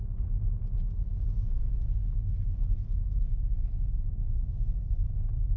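Steady low rumble of a car running, heard from inside the cabin.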